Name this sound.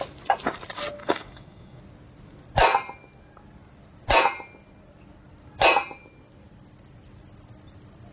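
borewell casing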